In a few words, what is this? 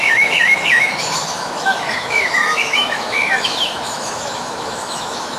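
bird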